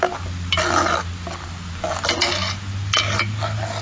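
A spoon stirring diced onions in a metal cooking pot, scraping and clinking against the pot in several short strokes, over a steady low hum.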